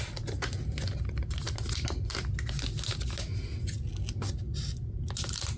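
Rustling and light scraping of trading cards and packaging being handled, with scattered small clicks, over a low steady hum.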